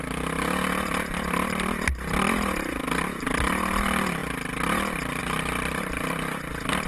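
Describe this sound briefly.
Off-road dirt bike engine running at low to middling revs as the rider works the throttle up a rocky trail, its pitch rising and falling.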